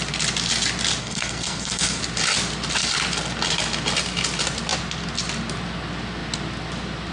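Wrapper of a 2012 Panini Prestige football card pack crinkling and tearing as it is opened by hand. It is a quick run of crackles that thins out after about five seconds.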